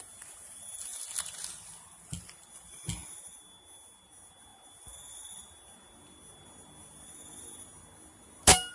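A single air-rifle shot near the end: one sharp crack with a brief ringing after it, over a steady faint background hiss.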